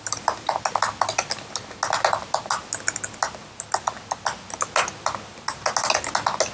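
Typing on a computer keyboard: quick, irregular runs of key clicks with brief pauses between them.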